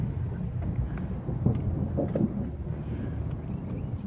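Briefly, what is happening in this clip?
Low, steady outdoor background rumble on a phone microphone.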